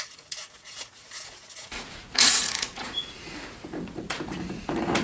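Ratchet wrench clicking as a threaded plug with a new copper crush washer is screwed into the BMW M51 diesel engine, with a quick run of clicks, a brief louder rasp about two and a half seconds in, and a few lighter clicks near the end.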